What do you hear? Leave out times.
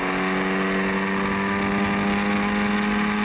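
Racing motorcycle engine heard onboard at full throttle.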